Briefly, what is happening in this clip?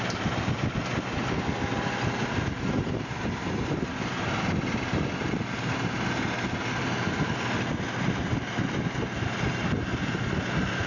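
John Deere 7810 tractor's six-cylinder diesel running steadily under load while pulling a Strautmann Vitesse silage wagon that is picking up grass.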